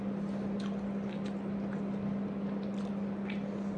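A person chewing a mouthful of roti, with small wet mouth clicks scattered through, over a steady low hum.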